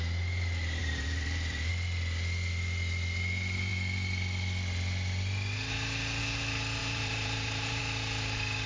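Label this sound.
motorcycle engine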